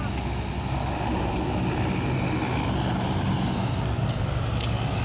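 A steady, low engine drone under a rushing noise, with no change in pitch.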